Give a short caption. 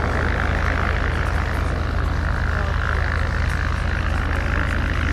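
Loud jet noise from a Belgian F-16 fighter's turbofan engine flying a display pass, with a sweeping, phasing quality as the aircraft moves across the sky.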